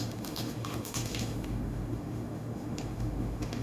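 Biting into a chocolate-coated ice cream bar: the hard chocolate shell cracks in a quick run of small crisp snaps in the first second and a half, then a few quieter clicks of chewing about three seconds in. A low steady hum runs underneath.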